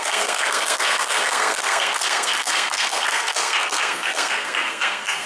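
Audience applauding, many hands clapping at once, tailing off near the end.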